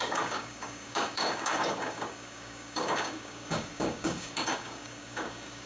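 A string of irregular knocks, clicks and scuffs, bunched in two clusters, over a faint steady hum.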